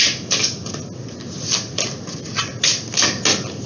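A deck of oracle cards being shuffled by hand, with cards slid and dropped onto the pack in a string of irregular soft slaps and clicks.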